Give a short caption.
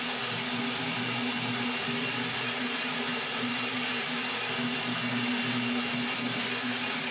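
Rat Rig V-Core 3 3D printer running mid-print at high speed: a steady rushing hiss from its blower part-cooling fan, a Delta PFB0412EN-E at 80% PWM, over a steady low hum and a faint high whine.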